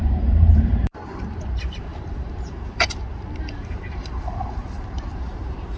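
Low rumble of a motor vehicle with a steady hum, cut off abruptly about a second in. After it comes a quieter outdoor background with scattered faint clicks and one sharper click about two and a half seconds in.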